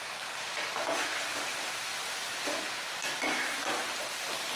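Batter-coated cassava chips (cassava bhajia) deep-frying in hot oil in a wok: a steady sizzle of bubbling oil, with a few brief clicks over it.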